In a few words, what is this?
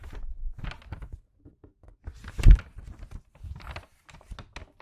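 magazine pages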